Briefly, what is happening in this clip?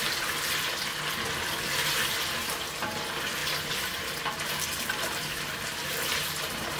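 Chopped carrots and bell peppers sizzling in oil in a stainless steel pot. The frying hiss is steady, with a few light scrapes and taps from a wooden spoon stirring them.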